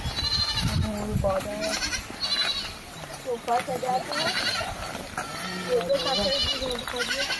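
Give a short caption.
Goats and sheep bleating repeatedly, about six or seven calls that waver in pitch.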